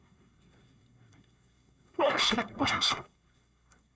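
Black swan giving loud calls in quick succession, starting a little after two seconds in and lasting about a second.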